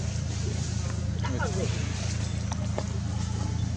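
Steady low hum, with a short stretch of faint voice about one and a half seconds in.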